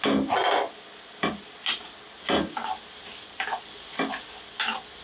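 Wooden spatula scraping and knocking against a nonstick pan as mushrooms and onions in butter are stirred, a series of short, irregular strokes over a low sizzle.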